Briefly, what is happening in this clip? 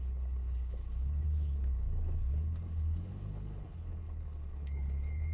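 Low, steady rumble of a car driving, its engine and tyres heard inside the cabin.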